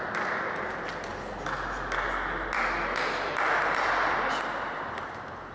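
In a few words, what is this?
table tennis ball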